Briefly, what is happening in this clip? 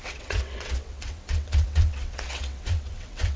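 Crumpled paper towel dabbed again and again on a gel printing plate to blot wet paint: irregular soft pats, each a brief crinkle of paper with a dull thud from the table.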